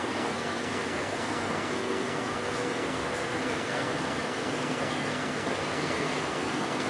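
A PCC streetcar running along the track, heard from inside the cab: a steady rolling noise with a faint, even hum under it.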